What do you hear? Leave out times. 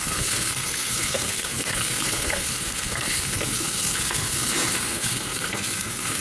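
Chicken thighs sizzling on the hot grate of a Pit Barrel Cooker charcoal drum, a steady hiss, as they are lifted off with metal tongs.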